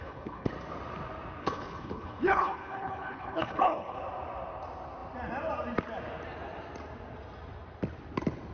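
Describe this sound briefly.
Pickleball rally: a plastic pickleball popping off hard paddles and bouncing on a hardwood court, sharp hits at irregular intervals, echoing in a large hall, with players' voices in between.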